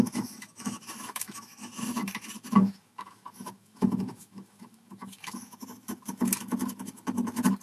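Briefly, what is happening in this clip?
A hand tool scraping in irregular strokes along hardened glass-fiber bedding in the barrel channel of a wooden rifle stock.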